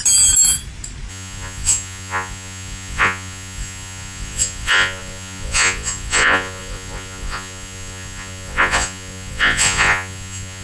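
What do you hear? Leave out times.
Small metal clicks and clinks of pliers against carburetor fittings at irregular intervals.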